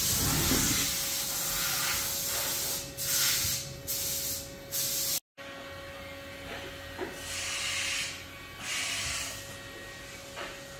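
Haas UMC 750 five-axis vertical machining center running with its trunnion table tilting: repeated bursts of hissing inside the enclosure over a steady machine hum.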